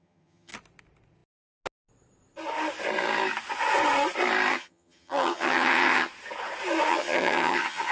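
Rhinoceros calls: loud, harsh, repeated calls in two long bursts with a short break between them, starting about two seconds in.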